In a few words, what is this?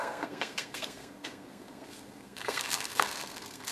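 plastic packaging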